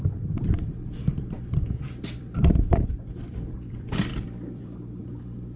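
Irregular knocks and thumps from the camera being handled and moved, loudest about two and a half seconds in, over a steady low hum from the running aquarium equipment.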